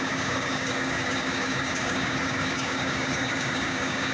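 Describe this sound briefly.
Mercedes-Benz Actros 2040 truck's diesel engine idling steadily, with a few faint metallic clicks.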